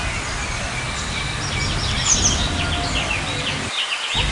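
Small songbirds chirping and singing, their calls coming again and again, over a steady low background rumble.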